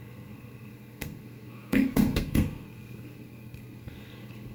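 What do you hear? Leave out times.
Sharp clicks and snaps from hands squeezing and stretching a small lump of red slime: a few single clicks.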